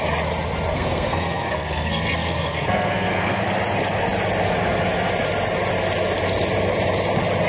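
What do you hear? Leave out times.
A heavy machine's diesel engine running steadily under a loud, rushing roar of wind and burning fire whirl.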